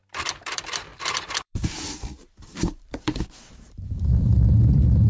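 A quick run of sharp clicks and knocks, then a loud low rumble from about four seconds in.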